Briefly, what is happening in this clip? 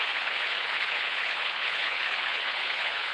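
Steady rain falling on rooftops and outdoor surfaces, an even hiss with no let-up.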